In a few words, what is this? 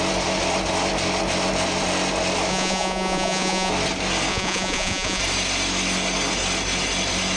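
block machine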